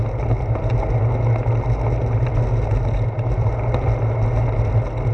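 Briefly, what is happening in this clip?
Bicycle rolling along a paved path, heard through a handlebar-mounted action camera: a steady low rumble of wind on the microphone and road vibration, with small rattles and knocks from the bumpy surface.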